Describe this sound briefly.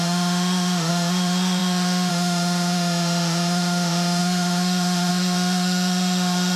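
Echo two-stroke chainsaw at full throttle cutting through a large log with a 20-inch Oregon chain whose bumper links have been ground off.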